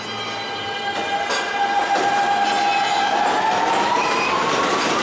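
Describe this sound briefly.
R160 subway train approaching, its running noise growing louder.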